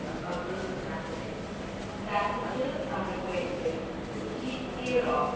Rajiv Chowk, Connaught Place, New Delhi, India - (-33) Rajiv Chowk Metro Station
Rajiv Chowk Metro Station; platform announcements
sound posted by Katarzyna Trzeciak
6 February 2016